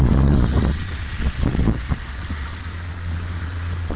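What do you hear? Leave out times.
Wind buffeting the microphone of a moving vehicle, over a steady low engine hum.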